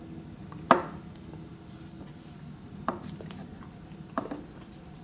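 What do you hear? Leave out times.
Mouth and lip smacks from tasting a spoonful of thick manuka honey: a few short wet clicks.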